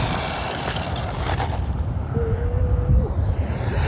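Electric RC cars running on asphalt, with a faint high motor whine early on and a brief steady hum about two and a half seconds in, over an even outdoor rumble.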